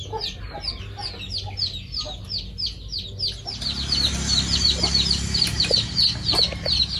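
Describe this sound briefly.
Chickens clucking and chirping in quick, high calls.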